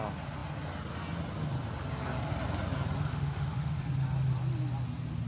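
Steady low hum of a motor vehicle engine, growing louder through the middle and easing toward the end.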